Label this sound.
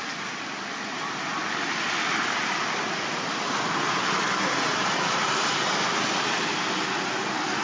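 background noise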